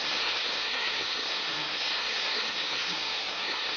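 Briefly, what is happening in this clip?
Handheld salon hair dryer running steadily, blowing hot air through hair as it is blow-dried.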